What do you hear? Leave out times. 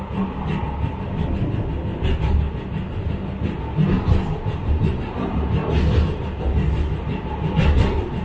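Funicular car running up its rail track, a low uneven rumble with repeated heavy thumps and clacks of the car on the rails.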